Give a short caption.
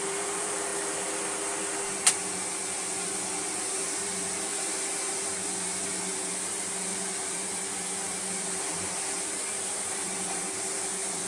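A Sebo Automatic X1 upright vacuum cleaner runs steadily while it is pushed over a rug.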